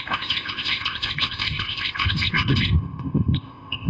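Common bulbul singing: a rapid, dense chatter of chirping notes for about three seconds that cuts off sharply, then two short single notes, the first falling in pitch.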